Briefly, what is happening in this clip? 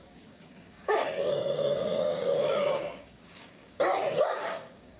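A dog growling and barking in long, drawn-out bouts at its own reflection in an oven door, four bouts with short pauses between them.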